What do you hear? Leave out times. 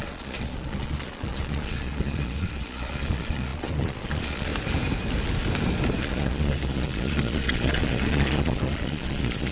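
Wind buffeting the microphone.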